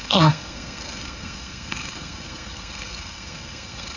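Long-haired calico cat giving one short meow, falling in pitch, about a third of a second in.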